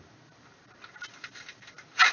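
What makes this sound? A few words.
trading cards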